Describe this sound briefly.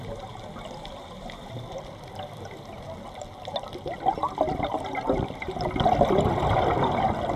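Scuba diver breathing through a regulator underwater.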